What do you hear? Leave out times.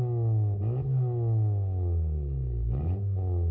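A 2020 Honda Civic RS Turbo's 1.5-litre turbocharged four-cylinder is blipped over and over while the car stands still, heard through an aftermarket catback exhaust with dual exits.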